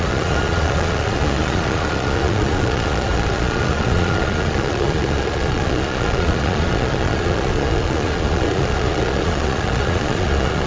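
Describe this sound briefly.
Medical helicopter idling on the ground with its engines running and main rotor turning: a steady turbine whine over a continuous low rumble and rush.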